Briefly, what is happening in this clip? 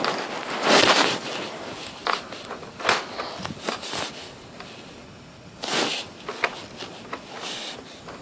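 Irregular rustling and clicking handling noises.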